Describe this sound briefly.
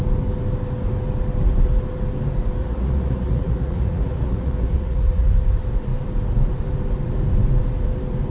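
In-cabin sound of a Jeep Compass 1.5 mild-hybrid petrol SUV driving at city speed.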